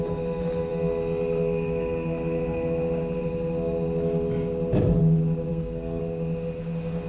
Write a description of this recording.
intense and silent chello performance by Charles Curtis. clicking and crackling chairs, tension.